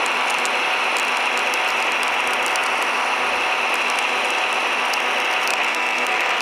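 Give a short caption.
Electric motor and gear drive of a radio-controlled model construction machine running steadily.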